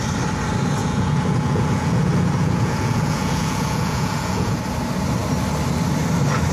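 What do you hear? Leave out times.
1400-700 horizontal wood chipper running steadily under load while its conveyor discharges chips: a continuous low machine drone with a thin steady whine above it.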